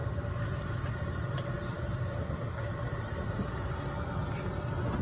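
Egg frying on a large flat steel griddle, under a steady low rumble with a few faint clicks.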